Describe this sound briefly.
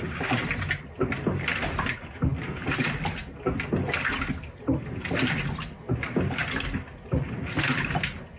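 Panasonic top-loading washing machine agitating a wet load.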